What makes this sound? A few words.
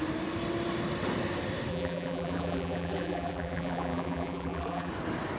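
truck engine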